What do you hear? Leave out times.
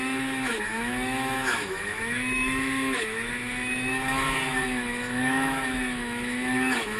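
Snowmobile engine running hard through deep powder snow.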